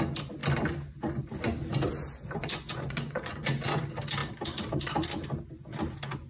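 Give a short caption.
Steel roller chain clinking and rattling in irregular clicks as it is handled and fitted onto a sprocket, its links knocking against the metal gears.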